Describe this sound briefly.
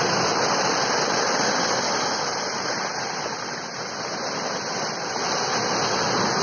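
Ocean surf breaking and washing up a beach of dark sand and rounded stones.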